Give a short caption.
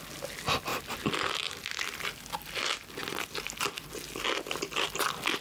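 Close-miked eating of a whole pork belly gimbap roll.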